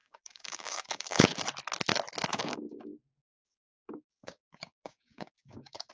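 Plastic trading-card pack wrapper crinkling as it is torn open, for about two and a half seconds. A few light clicks follow as the cards are flicked through, and more wrapper crinkling starts near the end.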